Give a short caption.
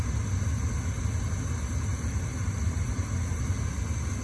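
Trane XL80 gas furnace firing with its burners lit: a steady low rumble that keeps going without change.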